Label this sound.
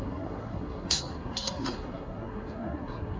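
drink can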